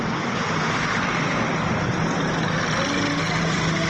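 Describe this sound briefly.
A motor vehicle's engine and road noise, growing gradually louder.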